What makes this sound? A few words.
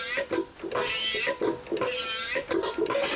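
oil pump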